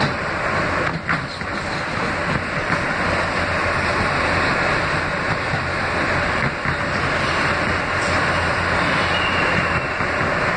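Steady running noise inside an R160B subway car moving along the track, the rumble of wheels on rail. A few sharp clicks and knocks come through about one and a half seconds in and again about six and a half seconds in.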